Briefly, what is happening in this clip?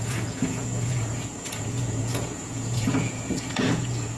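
Wooden spoon stirring and lifting shredded green papaya in a bowl: soft scrapes and light clicks.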